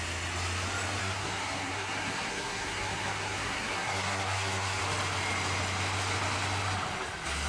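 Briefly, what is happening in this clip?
Diesel engines of heavy earthmoving machines (bulldozer and dump truck) running at work: a loud, deep, steady engine drone whose pitch steps up and down.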